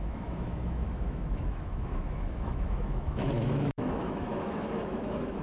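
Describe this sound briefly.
Chevy 3500HD pickup running steadily as it pushes snow with a Boss DXT V-plow: a continuous low engine and tyre rumble.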